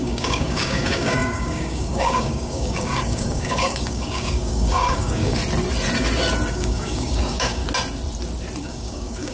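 Garlic herb butter sizzling as it melts in a cast iron skillet of steak drippings, stirred and pushed around with a metal spoon and spatula. A few light scrapes, and two sharp clicks of the utensil against the pan about seven and a half seconds in.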